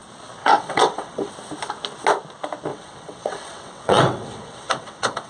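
Beko front-loading washing machine in test mode giving a string of sharp clicks and knocks at irregular intervals, the loudest a heavier thump about three and a half seconds in.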